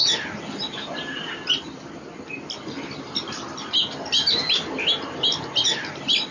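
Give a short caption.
Small songbirds chirping.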